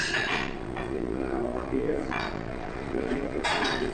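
A few sharp clinks of hard objects knocking together, spread over the few seconds, each ringing briefly.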